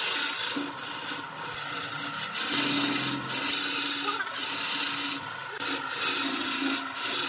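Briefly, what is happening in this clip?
A wooden spindle spinning on a lathe with a hand-held tool pressed against it gives a steady rasping scrape. The scrape rises and falls in regular pulses.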